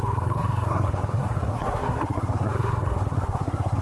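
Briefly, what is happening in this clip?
Yamaha Exciter 150's single-cylinder four-stroke engine running steadily at low revs as the motorcycle is ridden slowly along a rough, stony dirt track.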